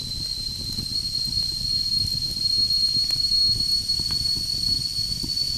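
Kettle whistling steadily on one high note, rising slightly as it starts, over the soft crackle of a log fire with a few sparse pops.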